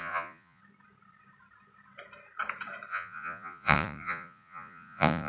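Small plastic clicks and rustles of hands working in a washing machine's top housing, fitting wire connectors onto the water inlet valve, with two sharper knocks about three and a half and five seconds in.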